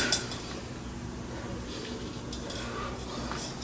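A few faint clicks and scrapes of a thin wire being worked into a drip coffee maker's water-line fitting to clear out calcium buildup from the clogged line.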